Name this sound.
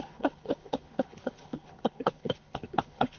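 laughter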